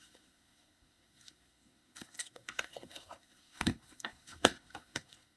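Hands handling hard plastic toys: a run of short, sharp clicks and taps starting about two seconds in, with two louder knocks in the middle.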